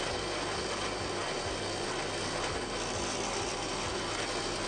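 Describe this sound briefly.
Drill press motor running steadily with a low hum while its bit drills through two stacked frame pieces at once.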